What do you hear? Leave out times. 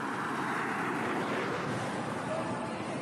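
Steady city street noise: road traffic with indistinct voices mixed in.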